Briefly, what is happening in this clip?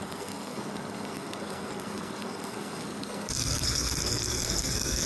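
Stick (SMAW) welding arc on a 7018 electrode, a steady crackle and sizzle as the third pass of a horizontal groove weld is run.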